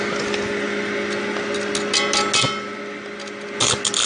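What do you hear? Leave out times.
Stick-welding arc sputtering as the electrode is struck on a steel plate.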